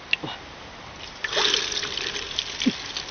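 Beaten egg poured into hot oil in a clay pot, with small trickling drips at first, then a loud sizzle starting about a second in that keeps going.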